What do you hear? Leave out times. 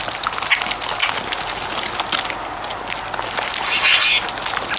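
A flock of common grackles feeding on the ground with a blue jay.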